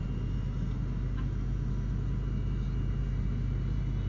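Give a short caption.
Steady low cabin rumble and hum of a McDonnell Douglas MD-88 during pushback from the gate.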